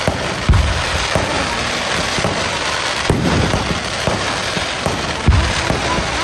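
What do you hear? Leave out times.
Aerial fireworks bursting: an irregular run of sharp bangs and pops, some much heavier than others, over a constant noisy hiss.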